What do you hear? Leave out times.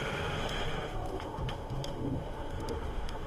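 Scuba diver breathing through a regulator underwater.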